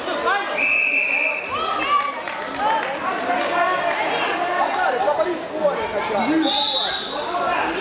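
Voices of coaches and spectators talking and calling out, with two steady blasts of referees' whistles: one lasting about a second, about a second in, and a shorter, higher-pitched one near the end.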